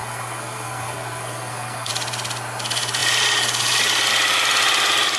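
Wood lathe motor humming steadily as it spins a mesquite hollow vessel; about two seconds in a narrow parting tool starts cutting into the spinning wood at the vessel's base, a hissing scrape that grows louder and fades near the end. This is the parting-off cut that separates the vessel from the lathe.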